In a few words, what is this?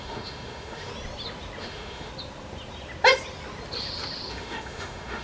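dog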